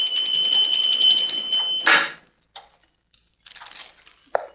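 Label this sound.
bell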